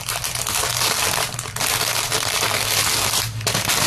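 Clear plastic packaging of a diamond-painting kit crinkling and rustling as the rolled canvas is handled and slid out, with a couple of sharp clicks near the end.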